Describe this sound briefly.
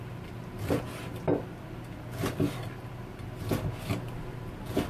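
A Chinese cleaver cutting squid on a plastic cutting board.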